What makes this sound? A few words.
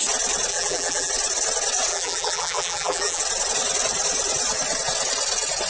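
sandpaper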